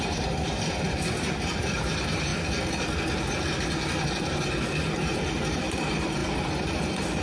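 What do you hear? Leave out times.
Empty wire shopping cart rolling across a smooth concrete store floor: a steady rumbling rattle from the wheels and the wire basket, with a few sharper knocks.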